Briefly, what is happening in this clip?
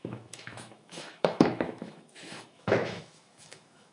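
A wooden door being handled: a string of sharp clicks and thuds.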